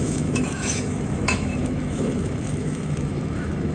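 Bread omelette sizzling on a flat black griddle while a metal spatula scrapes the pan and folds the egg over the bread, with a few short scrapes about half a second and one and a half seconds in.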